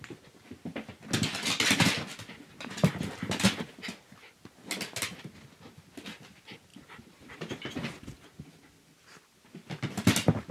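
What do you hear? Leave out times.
Small dogs playing rough as they chase a laser pointer dot on a shaggy rug: scrabbling paws, bodies scuffling and knocking close by, and dog breathing and snuffling, in irregular bursts with short lulls.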